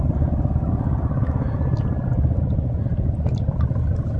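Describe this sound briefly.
Wind buffeting the microphone: a steady low rumble that flickers constantly, with a few faint clicks over it.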